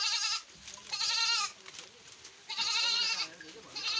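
Goats bleating: four loud, quavering bleats, about one every second.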